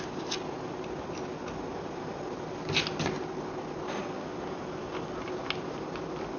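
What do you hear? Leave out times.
Scattered small clicks and taps of a MOSFET and tools being handled on a charger circuit board.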